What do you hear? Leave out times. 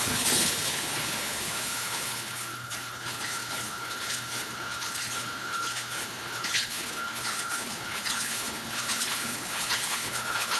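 JK-AW-1200 automatic chicken cage wire mesh welding machine running: a dense, rapid metallic clatter of wire feeding and spot welding, over a steady hum with a faint high whine.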